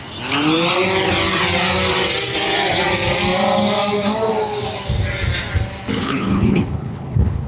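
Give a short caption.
DJI Phantom 4 quadcopter's four motors spinning up and the drone lifting off.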